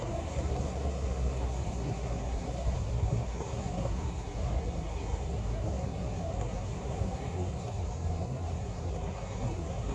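Inside a car driving in heavy rain: a steady low rumble of the car and its tyres on the wet road, with an even hiss of rain and spray on top.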